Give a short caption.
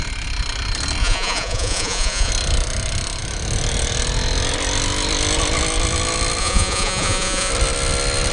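Two-stroke motorized-bicycle engine, freshly broken in and running on 40:1 gas-oil mix, running under way.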